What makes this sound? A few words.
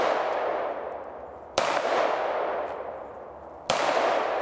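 pistol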